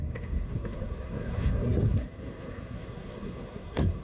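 A 2014 Toyota Tacoma's door thumps shut about four seconds in. Before it there is a steady low rumble and some shuffling as someone climbs out of the cab.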